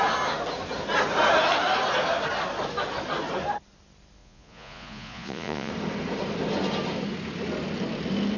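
People's voices and laughter on a street, cut off suddenly. After about a second of near silence, street traffic noise with a car engine's low hum fades in.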